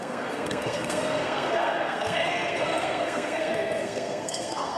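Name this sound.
futsal game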